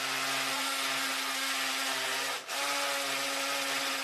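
A 14.4-volt DeWalt cordless drill boring into a wooden mounting board, its motor running steadily with a brief stop about two and a half seconds in before it starts again.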